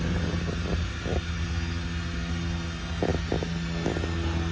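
A steady low hum with a few faint, short soft sounds over it.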